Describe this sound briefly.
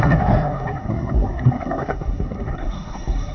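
Scuba diver's breathing through a regulator, heard underwater.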